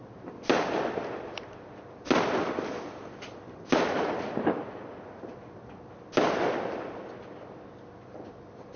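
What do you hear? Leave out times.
Aerial fireworks bursting in a steady series.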